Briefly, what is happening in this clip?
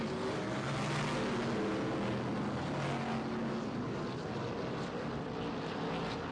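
Engines of several BriSCA Formula 2 stock cars racing on track, a loud steady mix of engine notes rising and falling in pitch as the cars lap.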